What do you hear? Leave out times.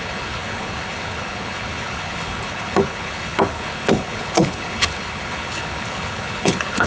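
Hatchet chopping wood on a fallen log: about a dozen sharp, separate strikes in bunches of three or four.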